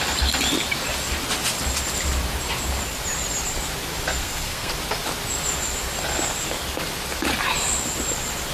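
Soft rustles and a few sharp clicks as hands handle a gutted duck carcass on banana leaves, over a low rumble; a faint high buzz comes and goes.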